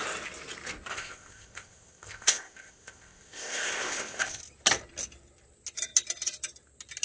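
Handling of a metal frame and its wire fastening: two stretches of rustling and scraping, a few sharp clicks, then a quick irregular run of metallic clicks and rattles near the end.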